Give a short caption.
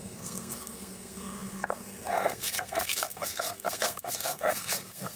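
Hand grinding on a flat stone slab (sil-nora).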